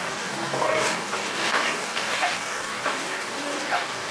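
Thick aloo gobhi curry bubbling in a metal kadai while a steel ladle stirs it. The ladle scrapes and knocks lightly on the pan about four times.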